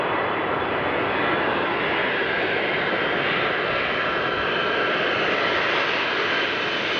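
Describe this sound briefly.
Four Pratt & Whitney TF33 turbofans of a Boeing 707-based E-3A AWACS on landing approach: a steady jet rush with a whining tone.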